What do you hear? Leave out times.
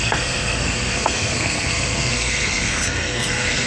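Butane mini torch with a hot-air tip hissing steadily as it heats shrink tubing on a wire.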